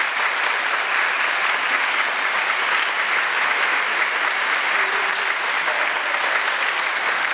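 A congregation applauding steadily, many hands clapping at once.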